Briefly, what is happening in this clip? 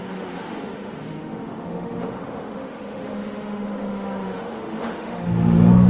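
Sea-Doo Explorer Pro jet ski engine revving up and down through tight donut turns, with the hiss of the jet spray.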